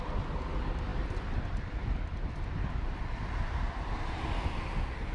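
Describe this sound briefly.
Heavy wind rush on the microphone of a road bike riding at about 35–39 km/h, with road traffic alongside.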